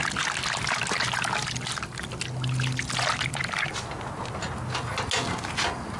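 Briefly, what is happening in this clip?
Raw iguana meat being rinsed by hand in a frying pan of water.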